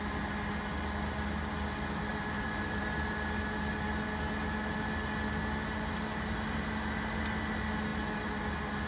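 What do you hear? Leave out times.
Western Scientific Silencer H-103NA benchtop centrifuge running at about 3000 rpm, a steady motor hum with several whining tones.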